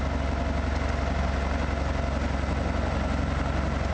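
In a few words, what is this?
aircraft engine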